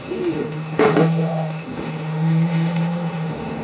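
Steady cooking hiss from the pot or pan, with two sharp knocks of cookware close together about a second in.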